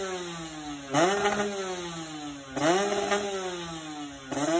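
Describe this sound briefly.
Kawasaki Ninja SS's two-stroke single-cylinder engine revved by hand from idle: five quick throttle blips, each climbing sharply and falling slowly back.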